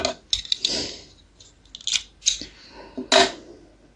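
Handling noises from working a needle, yarn and a crocheted doll head at a table: a few short clicks with a brief rustle, the loudest click just past three seconds in.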